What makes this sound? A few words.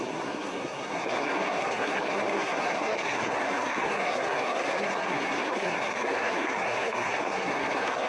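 stream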